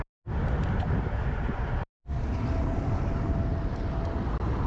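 Steady rush of riding noise from a road bike: wind buffeting the handlebar-mounted microphone over tyre noise on the road. The noise drops out to silence twice, briefly, at cuts.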